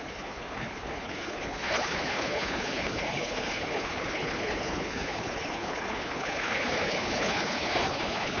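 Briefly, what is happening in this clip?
Small Mediterranean waves breaking and washing onto the beach.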